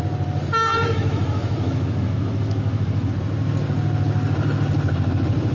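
A train horn gives one short toot about half a second in, over a steady low diesel engine rumble that grows slowly louder as the train approaches.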